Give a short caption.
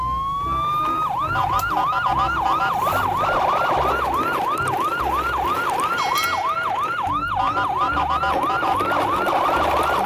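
Yelp-style siren.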